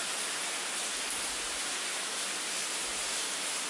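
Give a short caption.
Steady rain falling: an even hiss with occasional sharper drop ticks.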